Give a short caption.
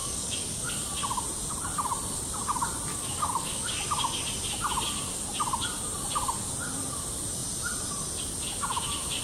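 Forest insect and bird chorus: a steady high-pitched insect drone.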